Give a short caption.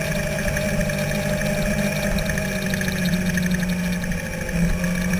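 On-board sound of a sportbike's inline-four engine running at steady cruising revs.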